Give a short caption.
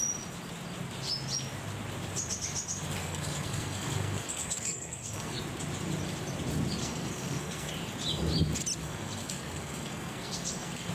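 Caged little spiderhunter (sogok ontong) giving short, high, scattered chirps and chattering calls as it starts to sing, over a steady low background hum.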